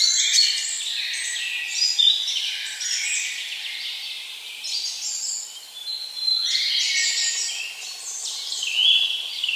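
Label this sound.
songbird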